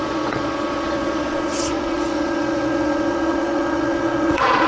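A faint steady hum of a few held tones, with one sharp metallic click and a short ring near the end as the slot mortiser's hold-down clamp is tightened onto a wood block. The clamp loads a freshly welded cast-iron part, and it holds without cracking.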